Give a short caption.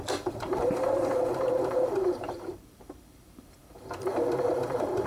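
Bernina B380 sewing machine's motor running unthreaded in two spells.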